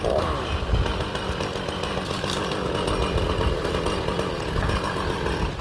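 Chainsaw revving up at the start, then running steadily as it cuts into a bodhi tree branch, easing off near the end.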